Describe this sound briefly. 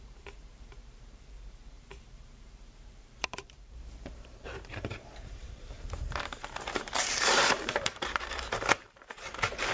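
Clear plastic blister pack of a diecast toy car being pried and pulled off its cardboard backing: a few light clicks.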